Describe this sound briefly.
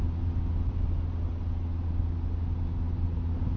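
Cessna 152's four-cylinder Lycoming O-235 piston engine and propeller droning steadily at constant power, with no change in pitch.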